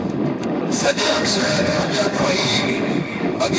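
Hubbub of a large outdoor crowd over a steady rushing noise. A man's voice calls out from about a second in until shortly before the end.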